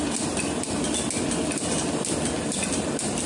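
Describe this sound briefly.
Federal metal planer running, its tool taking a cut along a steel flame-cut plate, with a steady, fast, even clatter.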